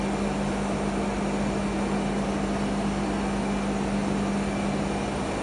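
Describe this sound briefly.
Steady hum of hydroelectric power plant machinery, with one strong low tone and a faint high whine above it, unchanging throughout.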